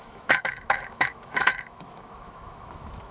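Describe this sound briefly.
About six sharp knocks with a ringing tone, as a crappie is netted and the landing net and fish bang against the small boat.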